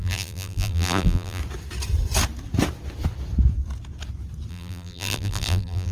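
Metal-detecting spade digging into dry, clumpy soil: a string of irregular crunching stabs and scrapes, roughly one a second, over a low rumble.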